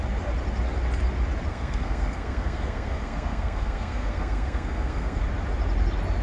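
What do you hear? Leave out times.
Steady outdoor background noise: a constant low rumble under an even hiss, with faint small-bird chirps now and then.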